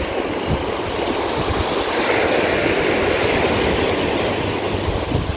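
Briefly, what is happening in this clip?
Small waves breaking and washing up a sandy beach, with gusty wind rumbling on the microphone.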